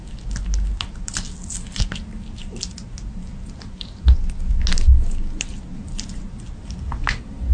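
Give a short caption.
Close-miked fine paintbrush dabbing and stroking paint onto a clear pane: scattered soft crackles and sharp ticks, with a few dull low thumps.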